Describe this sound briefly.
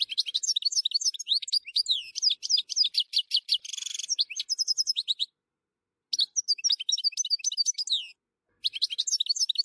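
European goldfinch singing.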